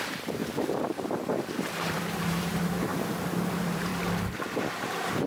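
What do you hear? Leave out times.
Small waves washing onto a sandy shore.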